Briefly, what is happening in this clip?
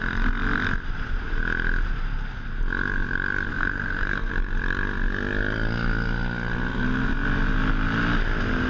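KTM dirt bike engine on the move, revs rising and falling again and again as the rider works the throttle and gears.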